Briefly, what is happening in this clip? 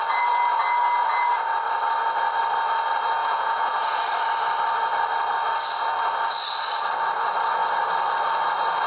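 Sound decoder in an HO scale Rapido F40PH-2D model playing steady diesel locomotive engine sound through its small onboard speaker as the model runs at crawling speed. A few short, higher sounds come and go over the steady engine sound.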